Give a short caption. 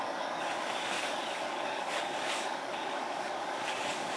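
Strong wind blowing steadily across the snow cave's entrance, with a few brief scrapes of a snow shovel digging out drifted snow.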